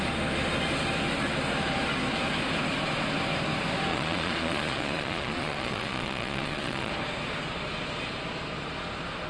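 British Rail Class 08 diesel shunter with its English Electric six-cylinder engine running, a steady low diesel rumble under a broad hiss, easing off slightly toward the end.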